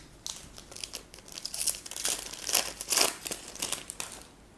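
A foil trading-card booster pack being torn open and crinkled in the hands: a run of irregular crackling, loudest in the middle, that stops about four and a half seconds in.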